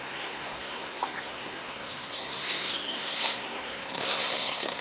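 Fishing reel's drag buzzing as a hooked pike pulls line against a bent rod, high-pitched, in short spurts a little past halfway and then a longer run near the end.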